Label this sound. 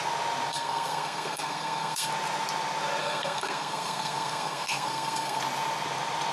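batteries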